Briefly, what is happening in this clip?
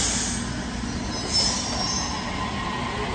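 Double-deck electric suburban train starting away from the platform.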